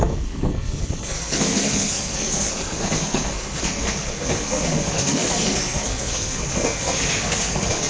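Indian Railways express passenger coach running along the track: a steady rumble and rush of the moving train. The rushing noise rises suddenly about a second in and then holds steady.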